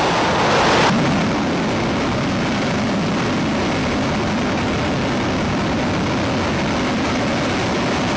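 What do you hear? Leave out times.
Delta IV Heavy rocket's three first-stage engines firing through ignition and liftoff: a loud, continuous, dense rumbling rush.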